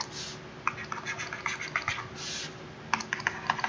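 Pen stylus tapping and scratching on a tablet screen as dashed lines are drawn: an irregular run of small clicks and brief scrapes, quickening in the last second.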